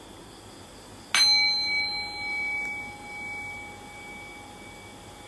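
A meditation bell struck once about a second in, its clear ringing tones fading slowly over several seconds, sounding the start of the meditation. A faint steady hiss lies underneath.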